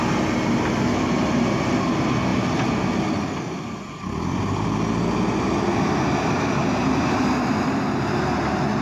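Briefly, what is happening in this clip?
JCB 3DX Super backhoe loader's diesel engine working under load as the front bucket pushes soil, its note climbing and easing off in repeated surges, with three brief dips.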